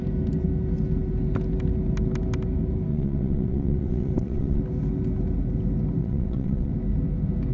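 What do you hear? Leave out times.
Jet airliner's engines at takeoff power, heard inside the cabin during the takeoff roll.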